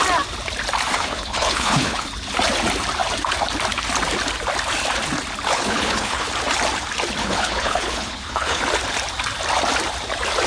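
Legs wading through shallow stream water, with irregular splashing and sloshing.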